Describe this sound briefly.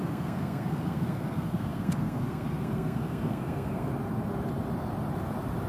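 Boeing 777-300 airliner's jet engines giving a steady, low rumble as the aircraft rolls out along the runway after touchdown.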